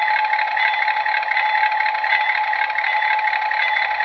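Lionel Custom Series 2398 model diesel locomotive's onboard sound system playing its bell effect, ringing steadily, with the locomotive's hot-rod-style engine sound idling underneath.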